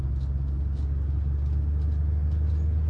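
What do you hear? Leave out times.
MAZ-203 city bus under way, heard from inside the passenger cabin.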